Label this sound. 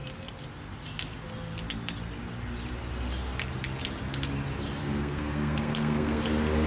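chipmunk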